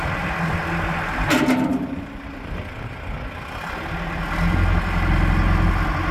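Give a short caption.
John Deere 410G backhoe loader's turbocharged diesel engine running, its note swelling in several bursts as the loader hydraulics lift and lower the front bucket.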